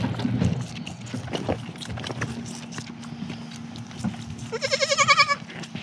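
A baby goat bleats once, about five seconds in: a single wavering call lasting under a second. Faint clicks and shuffling sounds surround it.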